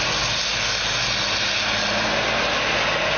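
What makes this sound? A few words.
forage harvester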